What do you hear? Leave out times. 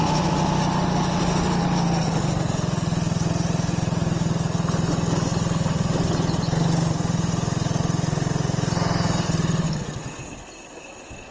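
RX-250 go-kart engine running steadily at low revs as the kart rolls slowly.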